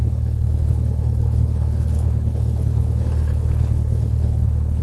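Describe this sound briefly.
Cessna 172's piston engine running steadily at low taxi power, heard from inside the cabin as a deep, even drone.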